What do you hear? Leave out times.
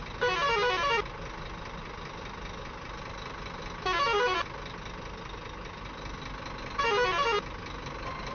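Truck engine running steadily.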